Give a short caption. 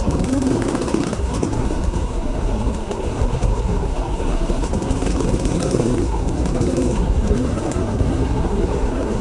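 Enduro dirt bike engine running under load on a rough trail.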